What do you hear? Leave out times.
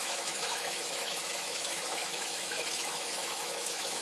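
Blackberry wine must pouring in a steady stream from a plastic bucket into a draining bag and colander over a plastic fermentation bucket.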